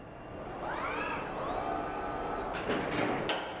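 Assembly-line machinery running: an electric drive whines up in pitch and then holds steady, followed by a few sharp clacks.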